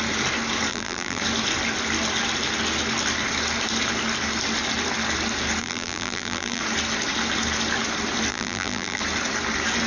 Sound effects > Objects / House appliances
WATRPlmb Samsung Galaxy Smartphone, CU Bathtub Turn On, Filling, Turn Off Nicholas Judy TDC
A bathtub turning on, filling up and turning off.
bathtub, fill, fill-up